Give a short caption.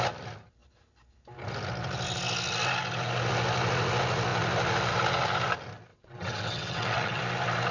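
Scroll saw with a number 5 blade cutting through a wooden block, its motor humming steadily under the rasp of the blade. It runs in stretches with a few brief breaks.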